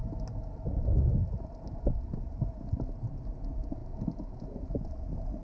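Underwater ambience picked up by a camera in its housing: a steady low rumble of moving water, with many scattered clicks and crackles throughout.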